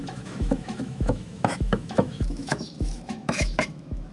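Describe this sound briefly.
Cleaver chopping garlic on a thick wooden chopping board: many irregular, sharp knocks of the blade striking the wood.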